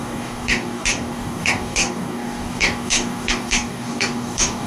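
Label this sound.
metal shim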